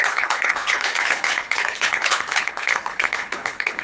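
A small group applauding: many overlapping, irregular hand claps from several people, stopping near the end.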